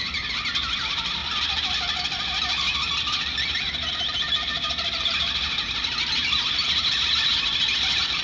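Spooky noises: a steady eerie drone with many short warbling squeals over it, which cuts off suddenly just after the end.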